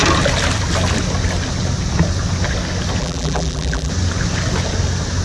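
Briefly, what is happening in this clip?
Small Mercury 2.5 hp outboard motor idling steadily, with water hiss around the boat.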